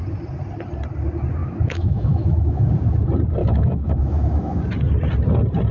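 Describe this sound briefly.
Road and engine noise inside a moving Suzuki car's cabin.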